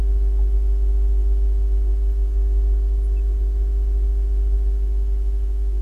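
Steady low electrical hum with a fainter steady tone above it.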